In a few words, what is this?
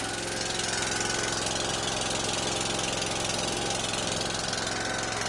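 pressure washer engine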